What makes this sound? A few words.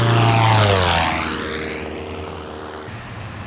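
airplane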